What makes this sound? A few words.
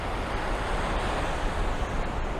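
ocean waves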